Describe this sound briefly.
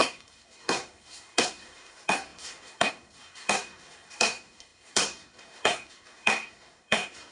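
Hand hammer striking red-hot 1/2-inch round steel bar on an anvil, drawing it out flat.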